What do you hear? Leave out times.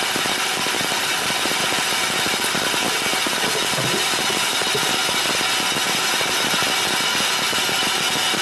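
Steady hiss of water spraying from a pump-up garden sprayer's shower wand onto a bathtub, its trigger locked open and running on the tank's pumped-up pressure.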